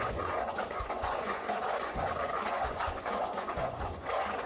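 Dried red chili peppers being ground by hand against the ridged inner wall of an earthenware grinding bowl: a continuous rough scraping and rasping in repeated strokes.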